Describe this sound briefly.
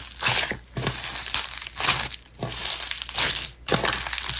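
Clear slime packed with foam beads being squeezed and kneaded by hand: a continuous run of small crackles and clicks as the beads press and pop against each other in the sticky slime.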